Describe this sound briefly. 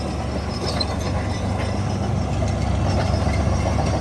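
Heavy diesel engines of earthmoving machinery, a dump truck and a bulldozer, running steadily under load, with a deep rumble and a few short high squeaks.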